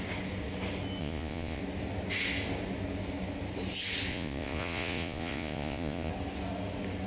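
A steady low machine hum, with two short hisses, the second one louder, about two and a half and four seconds in.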